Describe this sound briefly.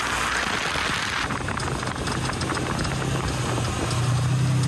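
Polaris side-by-side driving over rough ground, its engine running under wind and tyre noise.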